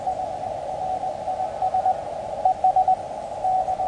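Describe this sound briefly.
Morse code (CW) received on a Yaesu FT-817 amateur radio transceiver: a single mid-pitched beep keyed on and off in dots and dashes over a narrow band of receiver hiss. The other station is signing off the contact ('R SNDS GUD CHRIS ... GL CHRIS ES CUL 73').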